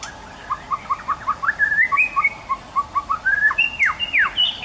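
White-rumped shama (Murai Batu Medan) singing. A quick run of short rising whistled notes, about four a second, builds into higher clear slurs, with two steep falling whistles about four seconds in.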